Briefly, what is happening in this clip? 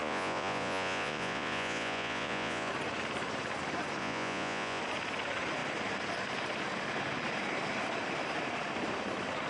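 Steady noise of a running aircraft engine, with the voices of a crowd talking underneath.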